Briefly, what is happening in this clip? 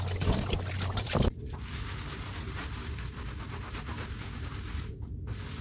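Running water splashing onto a rubber puzzle-mat tile as it is rinsed.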